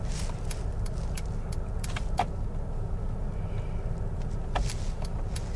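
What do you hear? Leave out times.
Car engine idling, heard from inside the cabin as a steady low rumble, with a run of light clicks throughout.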